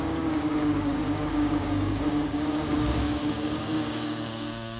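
Wasps buzzing: a steady droning hum of wing-beats with many overtones, shifting to a lower pitch near the end.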